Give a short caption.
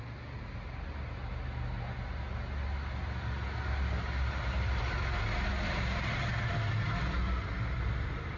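A motor vehicle driving past.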